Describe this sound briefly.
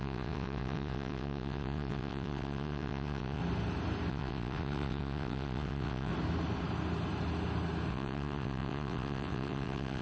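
A 2015 Ford F-750 bucket truck's engine runs steadily near idle while the hydraulic aerial boom is being worked.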